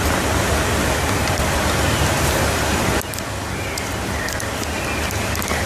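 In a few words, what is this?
ambience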